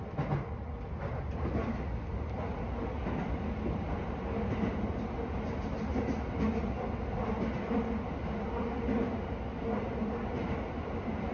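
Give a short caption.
Sotetsu Izumino Line electric commuter train running along the line: a steady rumble of wheels on rail with a motor hum, and scattered clicks from the track.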